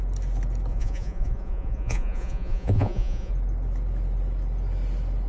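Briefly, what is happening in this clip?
Scattered clicks of keys being pressed on a Filco Minila R mechanical keyboard fitted with Glorious Panda switches, over a steady low hum.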